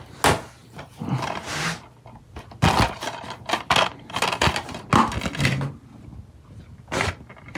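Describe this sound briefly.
Plastic DVD cases being handled: snapping open and shut and knocking against each other, in a string of sharp clicks and short clattering bursts with brief pauses between them.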